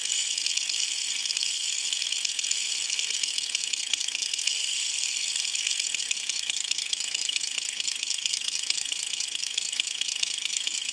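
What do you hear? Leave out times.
Six large 12 V electromechanical relays clicking in rapid succession in the firing order of an Opel Omega A inline-six, so the clatter imitates a running six-cylinder engine.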